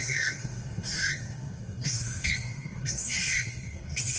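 Baby monkey crying: a string of five short, shrill, high-pitched cries, about one a second, some sliding down in pitch, over a steady low hum.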